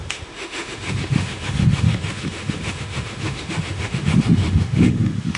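Wood being cut with a hand saw: a steady run of rasping saw strokes, with a sharp crack just after the start.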